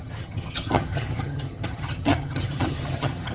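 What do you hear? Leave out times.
Close-up mouth sounds of a person eating stir-fried noodles: wet chewing and many small mouth clicks, with noodles slurped in.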